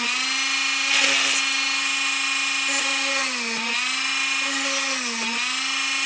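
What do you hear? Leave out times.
Minicraft hand-held mini drill with a 1 mm tungsten carbide bit running at a steady high whine.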